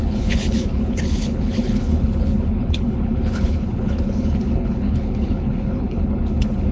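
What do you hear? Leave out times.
Steady low rumble of a vehicle heard inside its cab, with faint scattered clicks from a man chewing a sandwich.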